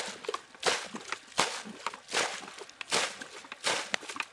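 Muddy water being bailed out of a shallow pool with a plastic bucket: repeated scoops and splashes as each bucketful is flung out, about one every three quarters of a second, around seven in all. The pool is being drained to catch fish by hand.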